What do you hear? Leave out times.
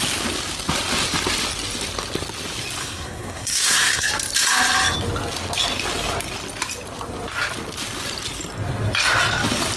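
Hard, brittle shards of roasted multani mitti (fuller's earth clay) dropped and shuffled by hand into a perforated steel sieve: sharp clinks and clatters of clay on metal, about half a dozen loud ones spread through, with quieter rustling and scraping of the pieces between them.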